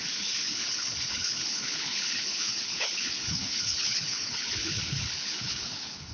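Loud steady rush of wheels and air as an express train passes close alongside on the next track, dying away about six seconds in.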